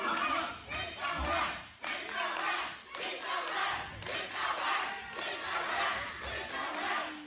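Wrestling crowd shouting and yelling, many voices overlapping at once.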